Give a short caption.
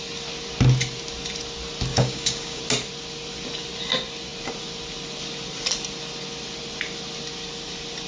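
Hand-held can opener worked on a tin can: irregular metallic clicks and knocks as the opener bites and grips the rim.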